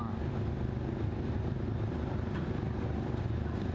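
Steady low engine rumble with a constant hum, unchanging throughout.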